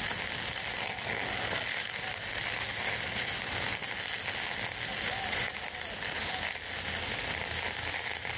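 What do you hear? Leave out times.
Prosciutto-wrapped pork loin sizzling on a wire grate over hot charcoal, a steady sizzle with many small crackles as fat cooks and drips onto the coals.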